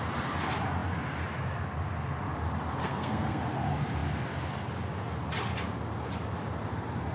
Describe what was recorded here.
Here are the cables inside the lamppost clanging in the wind as they sound when you pass by, with all the traffic and noise and wind from around as well as the magnificent clanking sound. Sorry about the wind, I was using a little wind fluffy on the EDIROL R-09 but the breeze was a bit much for it.